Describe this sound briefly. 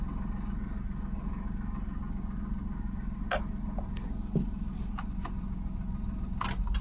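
Honda S660's small turbocharged three-cylinder engine, with the car stationary, its revs falling from a rev-up to a steady idle.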